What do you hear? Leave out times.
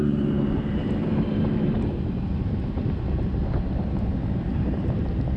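Bass boat's outboard motor running at speed over the water, with wind and hull rush.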